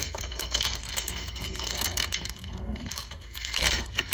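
Crinkly plastic packet being crumpled and torn by hand as it is pulled off an earbuds charging case. The crackling comes in clusters, loudest about a second in and again near the end.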